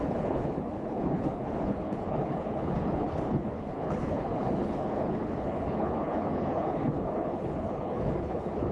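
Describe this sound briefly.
Running noise heard from inside a CAF articulated electric multiple unit moving at speed: a steady rumble of wheels on rail.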